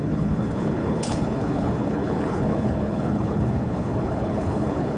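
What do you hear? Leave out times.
Steady rumbling drone of a car ferry's engines and machinery while underway.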